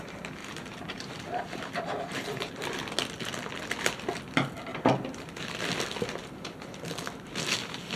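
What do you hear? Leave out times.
Plastic poly mailer bag and clear plastic wrap crinkling and rustling as they are handled, with scattered short clicks.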